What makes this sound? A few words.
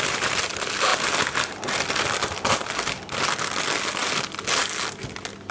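plastic bag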